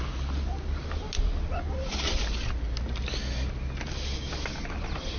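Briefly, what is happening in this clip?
Fishing tackle being handled: scattered clicks and knocks from the rod, reel and landing net.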